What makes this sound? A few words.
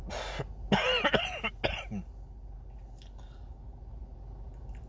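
cough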